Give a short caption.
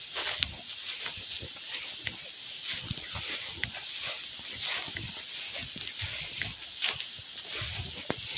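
Steady high-pitched chorus of insects in the grass, with scattered soft footsteps on grass.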